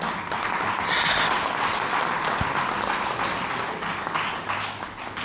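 Audience applauding with dense hand-clapping, which swells in the first second or two and then gradually dies away.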